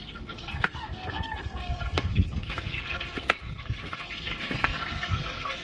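Tilapia frying in hot oil in a wok, a steady sizzle that cuts off shortly before the end. A few sharp knife taps on a plastic cutting board come through it.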